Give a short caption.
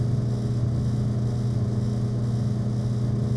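Refrigerated drink vending machine humming: a steady, low electrical drone.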